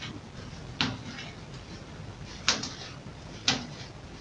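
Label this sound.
plastic cap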